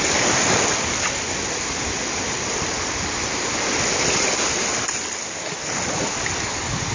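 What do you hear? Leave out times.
Small Black Sea waves washing through the shallows.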